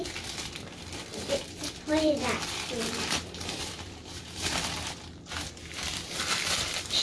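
Hands unwrapping a small part from white packaging wrap: irregular crinkles and crackles, with a sharper cluster near the end.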